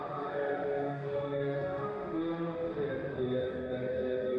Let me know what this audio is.
Soundscapes > Other
Buddist Temple - Bai Dinh Pagoda, Vietnam
Recording of a buddist monk singing in Bai Dinh Temple, Vietnam. 7/1/25